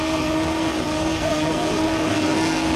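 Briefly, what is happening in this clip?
Quarter-scale model Bentley BR2 nine-cylinder rotary aero engine running steadily in flight, a smooth even drone.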